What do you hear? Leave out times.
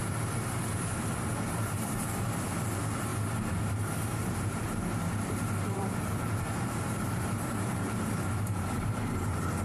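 Steady road and engine noise of a car being driven, heard from inside the cabin: a continuous low rumble with a faint steady whine above it.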